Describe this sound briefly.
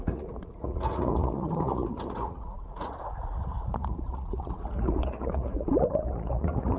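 Muffled water noise heard underwater: bubbles gurgling and water churning around swimmers in a metal shark cage, with scattered sharp knocks.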